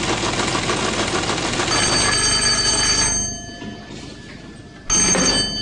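A teleprinter clattering steadily, then an old desk telephone's electric bell ringing: one ring from about halfway that stops a second and a half later, and a second ring that starts suddenly and loud near the end.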